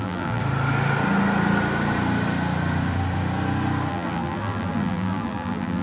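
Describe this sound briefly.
A motor vehicle engine running.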